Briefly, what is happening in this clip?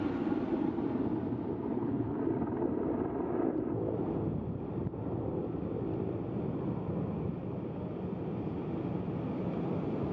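Steady rushing outdoor noise of wind and running vehicle engines, broken into several stretches by sudden changes.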